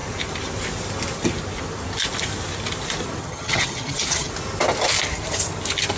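Scattered light clicks and knocks from beehive equipment being handled during a hive changeover, with a sharp click a little over one and a half seconds in and a cluster of knocks around four and a half seconds in.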